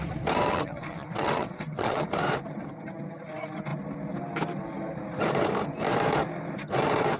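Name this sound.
sewing machine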